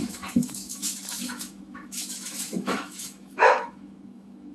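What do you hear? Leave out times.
Plastic cling wrap over a bowl crinkling as it is handled, in three crackly stretches.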